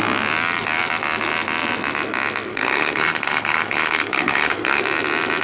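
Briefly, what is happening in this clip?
Clanford Clan 0.48 cc model diesel engine running on a test stand, swinging a 7x4 nylon propeller. It runs steadily and cleanly now that congealed castor oil has been cleared from its cylinder.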